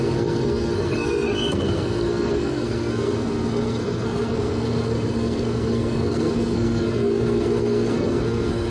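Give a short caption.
Electric motor and hydraulic pump of a scrap metal baler running with a steady hum.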